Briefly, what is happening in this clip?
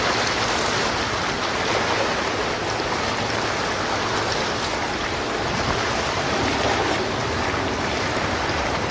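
Steady rushing of sea water and waves, swelling gently.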